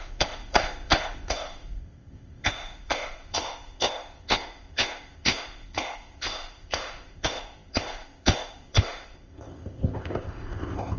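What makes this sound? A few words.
hammer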